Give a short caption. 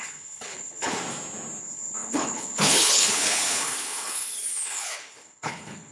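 Corded electric drill run in a short burst.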